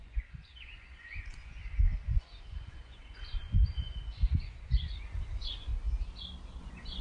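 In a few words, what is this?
birds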